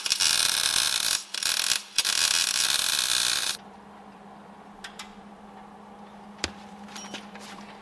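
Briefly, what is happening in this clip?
Electric arc welding on a steel truck frame, joining the cut frame back together.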